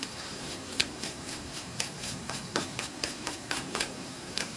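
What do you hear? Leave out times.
Flat paintbrush with a little dry gold metallic paint rubbed lightly in short strokes over a polyester frame, dry-brush antiquing.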